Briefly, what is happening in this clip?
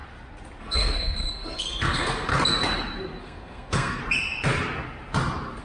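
Basketball bouncing on an indoor gym floor in irregular thuds, mixed with short high sneaker squeaks and players' voices echoing in a large hall.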